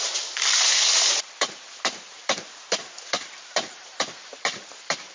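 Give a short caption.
Digging by hand in dry, crumbly soil: a long stretch of scraping and scooping loose earth.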